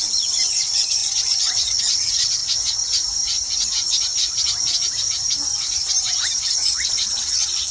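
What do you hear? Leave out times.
A steady high-pitched insect drone runs throughout. Many quick, sharp chirps and chattering notes from weaver birds at their nesting colony sound over it.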